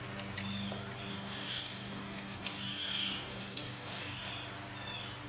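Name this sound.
insects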